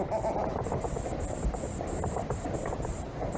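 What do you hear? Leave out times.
Goats bleating faintly, with a few soft knocks and rustles.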